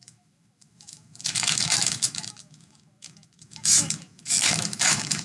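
A trading-card pack's foil wrapper being torn open and crinkled, in three rustling bursts about a second and a half, three and a half and four and a half seconds in.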